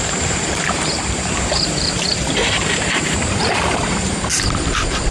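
Riverbank ambience: a steady outdoor hiss with a thin high whine over it and a few short high chirps in the first half. Several sharp clicks and rustles come near the end.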